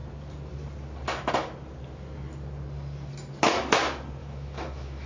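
Electric hair clippers running with a steady low hum as hair is clipped around a dog's facial abscess, broken by sharp clicks and knocks: two about one and a half seconds in, and a louder pair a little past halfway.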